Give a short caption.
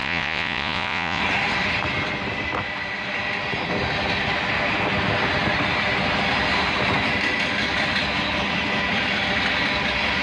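Union Pacific manifest freight train's covered hopper cars rolling past at close range: a continuous rumble and rattle of steel wheels on the rails, with thin steady high-pitched metallic tones ringing over it.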